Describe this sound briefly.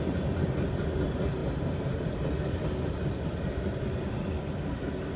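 Norfolk Southern freight train rolling past a grade crossing.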